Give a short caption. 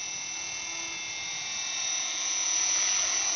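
Align T-Rex 450 SE electric model helicopter flying: a steady high whine from its motor and rotor head.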